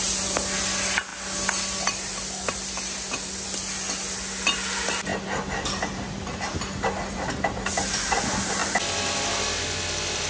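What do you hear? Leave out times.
Metalworking sounds from a wheel-hub workshop in quick cuts: scattered metal knocks, clicks and scraping.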